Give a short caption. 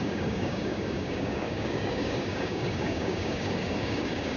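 Freight cars rolling past at close range: a steady rumble of steel wheels on rail with clickety-clack over the rail joints.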